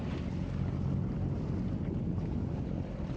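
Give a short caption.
A sailboat's inboard diesel engine running steadily while motor-sailing, a low even hum, with water rushing past the hull and wind buffeting the microphone.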